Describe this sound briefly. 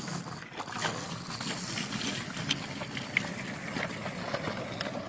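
OO gauge model train running past on the layout, its motor humming steadily while the wheels click and rattle over the track.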